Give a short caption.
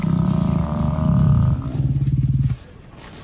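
Lions growling as they attack a Cape buffalo bull.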